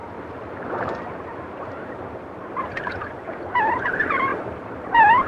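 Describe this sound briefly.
Giant coot calling.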